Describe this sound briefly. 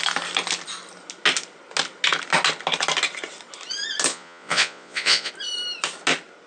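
Metal food cans clinking and knocking as they are set down and stacked in a plastic basket. Plastic food packaging crinkles.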